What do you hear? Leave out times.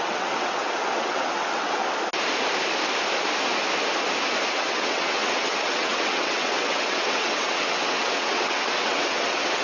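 Steady rushing of running water, an even continuous wash of noise.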